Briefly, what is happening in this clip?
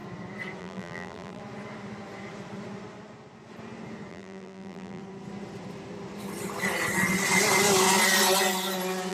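Two-stroke racing kart engines revving up and down as they run, their pitch rising and falling again and again.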